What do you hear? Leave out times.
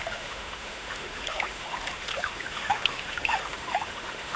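A small stream of water flowing steadily, a continuous gentle rush dotted with many small gurgles and splashes.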